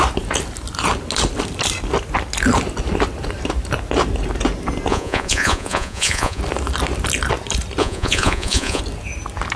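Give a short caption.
Close-miked chewing and crunching of fried bata fish, eaten by hand, with frequent irregular mouth clicks.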